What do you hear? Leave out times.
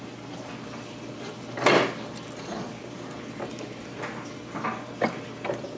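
Scattered metallic clicks and knocks from an arbor press and an OS FS-40 aluminium crankcase being handled on it.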